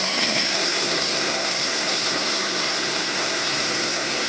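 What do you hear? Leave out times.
A 7.5 hp Hammond buffing and polishing lathe running steadily at speed. Its motor gives a constant hum and whine with no load on the wheels.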